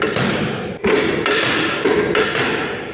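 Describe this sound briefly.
A two-wheel football passing machine firing footballs.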